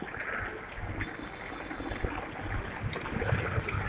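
Steady rain falling on a wet paved street, a continuous even hiss of water.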